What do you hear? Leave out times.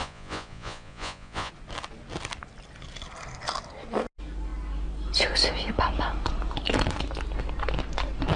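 Frozen basil-seed ice rings being bitten and chewed close to a clip-on microphone: a rapid, irregular run of crisp crunches and cracks.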